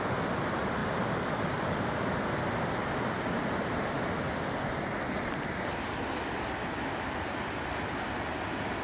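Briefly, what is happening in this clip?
Steady rushing of a waterfall, falling water spilling over rock ledges into a pool, an even wash of sound that does not let up.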